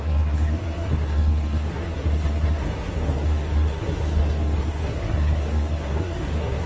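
State Railway of Thailand passenger coaches rolling past along the platform, a steady low rumble of wheels on the rails that swells and dips.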